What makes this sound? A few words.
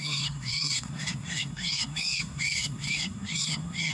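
myna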